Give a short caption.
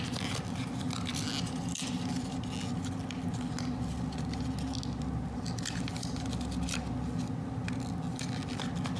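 Folded paper leaflet being handled and unfolded.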